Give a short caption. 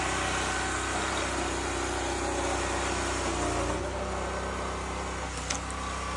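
Small gas engine running a homemade hydraulic log splitter, with oak being split and a few sharp cracks from the wood.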